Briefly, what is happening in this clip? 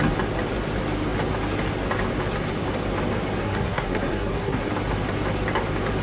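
Wave soldering machine running: a steady mechanical hum from its finger-chain conveyor.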